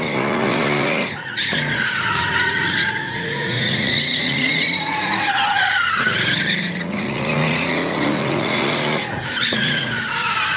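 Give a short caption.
White Ford Mustang doing donuts, its rear tyres spinning and squealing on the asphalt. The engine revs up and down again and again, and a wavering tyre squeal runs over it throughout.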